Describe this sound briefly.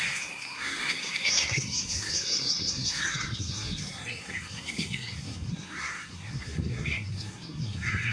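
Birds chirping and calling in open farmland, with many short chirps and a few quick trills. Low gusts of wind noise come and go.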